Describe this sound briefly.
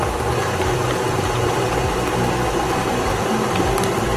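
KitchenAid Classic tilt-head stand mixer running steadily, its flat beater whipping butter and peanut butter in the steel bowl.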